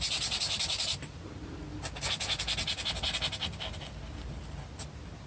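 Marker nib scribbling quickly back and forth on sketchbook paper as it fills in colour, a rapid scratchy rasp of about a dozen strokes a second. It comes in two spells of about a second and a half each, then a couple of single light strokes near the end.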